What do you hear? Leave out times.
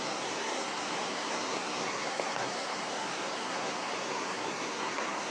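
Steady, even rushing noise of the Great Falls of the Passaic River and its rapids.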